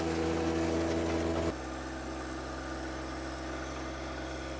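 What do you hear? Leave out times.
John Deere 1025R compact tractor's three-cylinder diesel engine running steadily while it drives a rear-mounted King Kutter rototiller through the soil.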